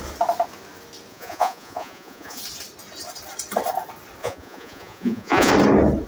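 Clear plastic packaging bag being handled, with scattered light clicks and crinkles and one louder rustle about five and a half seconds in.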